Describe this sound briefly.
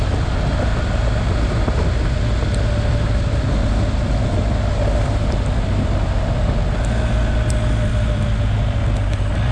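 BMW R1250GS Adventure's boxer-twin engine running under way.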